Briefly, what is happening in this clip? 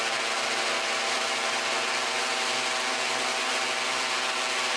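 Multirotor drone's electric motors and propellers running steadily in a hover, heard from on board: a steady whine of several tones over a hiss.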